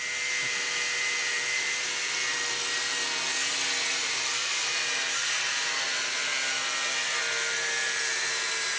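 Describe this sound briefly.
Steel bracket being cut off at its weld.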